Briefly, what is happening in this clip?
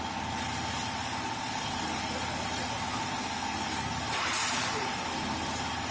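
Fiber laser tube cutting machine with automatic loading running with a steady hum and a high held tone.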